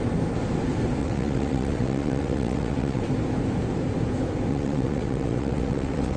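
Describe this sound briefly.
Inside the cabin of an Airbus A340-600 on approach: steady engine and airflow noise from its Rolls-Royce Trent 500 engines, a constant low rumble with a steady hum.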